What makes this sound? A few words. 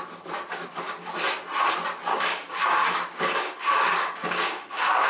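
hand plane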